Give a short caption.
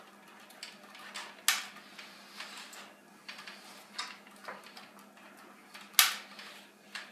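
Scattered clicks and knocks of a clamp being fitted and tightened on the glued wooden arm of a rocking chair.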